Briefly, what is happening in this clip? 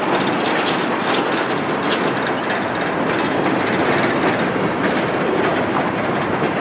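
Empty coal hopper cars of a long freight train rolling past: a steady rolling rattle of steel wheels on rail, with faint clicks scattered through it.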